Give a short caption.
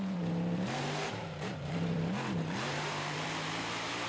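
Monster truck engine revving hard and dropping back again and again as the truck runs the course.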